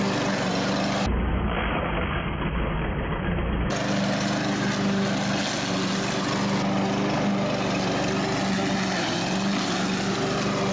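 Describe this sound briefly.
Victa Super Mulcher walk-behind lawn mower's Briggs & Stratton engine running steadily under load while mowing.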